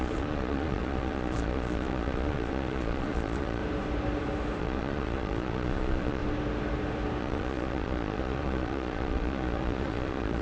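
Steady background hiss with a constant low hum: room tone picked up by the microphone.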